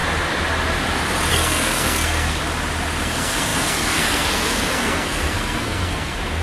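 Steady street traffic noise: cars on a road making a continuous, even rumble and hiss.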